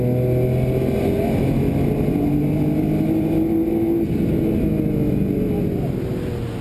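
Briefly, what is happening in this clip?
Porsche 956 twin-turbocharged flat-six race engine heard on board, pulling hard up the hill with its pitch climbing and dropping at each gear change and lift.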